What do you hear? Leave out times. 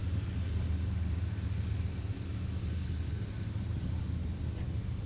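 Car engine idling, a steady low rumble with little change in pitch.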